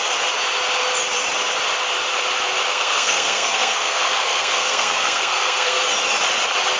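Workshop power tool motor running steadily, a constant whine over a rush of air, cutting off suddenly at the very end.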